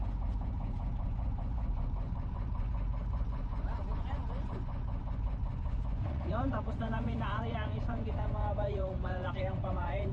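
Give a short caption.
Outrigger fishing boat's engine running steadily at low speed, a constant low drone.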